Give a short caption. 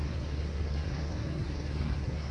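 1947 Aeronca Champ's small four-cylinder air-cooled engine and propeller running loud and steady at takeoff and climb power as the plane lifts off and climbs out.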